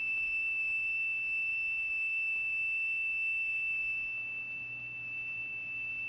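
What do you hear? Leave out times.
Film score.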